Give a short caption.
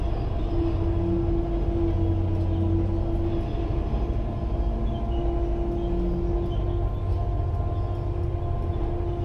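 Liebherr LHM 550 mobile harbour crane machinery heard from the operator's cab while it hoists and slews a container: a steady low drone under a whining tone.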